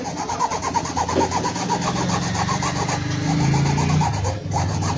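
Paintbrush scrubbing quickly back and forth on cloth, a dry rasping rub of many rapid strokes. The blue fabric paint has gone hard, so the brush drags and sticks on the fabric.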